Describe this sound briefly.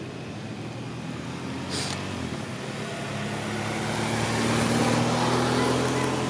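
Race escort motorcycles and vehicles going by on the road, engines rising in pitch as they approach and falling as they pass.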